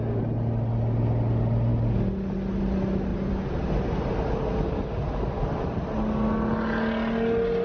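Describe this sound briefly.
Engine drone and road noise heard inside a car cruising at highway speed.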